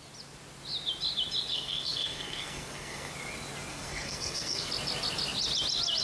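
Small songbirds singing faintly: a short warbling phrase about a second in, then, from about halfway, a run of rapidly repeated high notes that grows louder.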